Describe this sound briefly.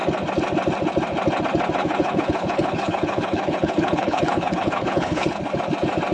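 A small engine running steadily at an even pace, with a fast regular beat.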